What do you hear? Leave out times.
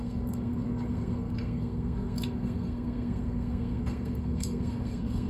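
A steady low machine hum that holds one unchanging tone.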